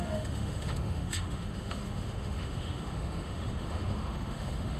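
Steady low roar of a street-stall gas burner under a wok of frying vegetables, with one sharp clink about one and a half seconds in.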